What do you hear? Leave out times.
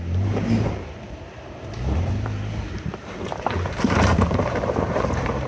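Rivian R1T electric pickup crawling down a rocky sand trail.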